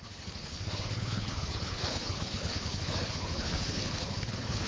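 Motorcycle engine running close by, a low rapid pulsing that grows louder over the first second and then holds steady.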